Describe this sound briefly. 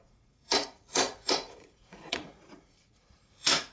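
Blacksmith's hammer striking wrought iron on an anvil.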